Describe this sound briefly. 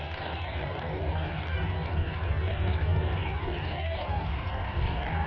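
Supermarine Spitfire PR XIX's Rolls-Royce Griffon V12 engine and propeller droning steadily as the aircraft flies a display pass.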